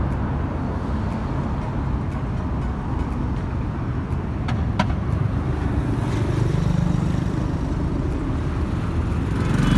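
Steady road traffic of cars passing on a city street, with a louder vehicle going by about six seconds in. Near the end a small motorcycle's engine grows loud as it comes by close.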